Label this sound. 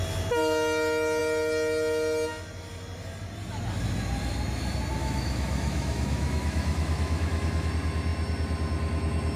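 locomotive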